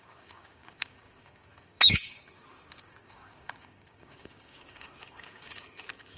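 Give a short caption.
Indian ringneck and Alexandrine parakeets tearing at cardboard on a wire cage.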